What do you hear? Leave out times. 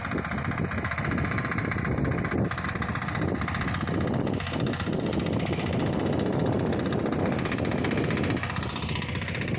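Walk-behind power tiller's small engine running steadily under load as it pulls a blade-harrow cultivator between crop rows.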